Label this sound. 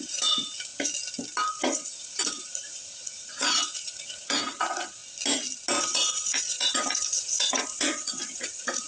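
stirring pan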